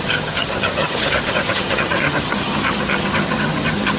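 A dog panting faintly, a quick even rhythm of short breaths at about three to four a second: the dog is panting in the heat.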